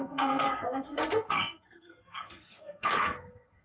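Steel cooking pots and a ladle clattering and knocking on a gas stove, with a louder ringing metal clink about three seconds in.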